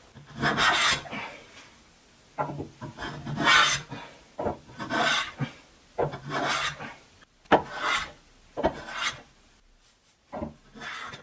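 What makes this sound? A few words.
hand plane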